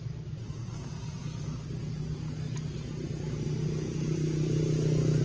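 A steady low engine hum, like a motor vehicle running nearby, growing louder over the last couple of seconds.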